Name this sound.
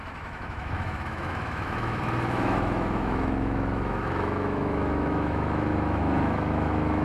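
vehicle engine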